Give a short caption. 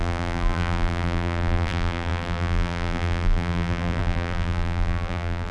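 Street ambience: a steady low rumble of road traffic.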